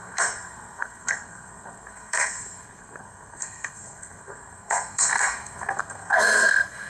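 A boy chugging water from a plastic water bottle: a few scattered gulping clicks, then a cluster of clicks and a loud half-second crinkle of the plastic bottle as it is lowered, about six seconds in.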